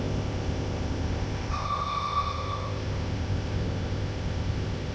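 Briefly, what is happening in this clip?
EP1M electric locomotive and its passenger coaches rolling slowly past as the train arrives into the station: a loud, steady rumble of wheels on rail.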